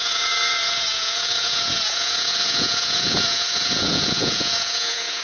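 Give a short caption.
Small right-angle power tool with a sanding disc running at steady speed, grinding down the edge of a thin wooden hull plank: a steady motor whine over an abrasive hiss.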